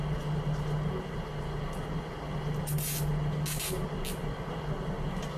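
A steady low hum of room machinery, with three short hissing scrapes from hand work at a metal door frame about two and a half to four seconds in.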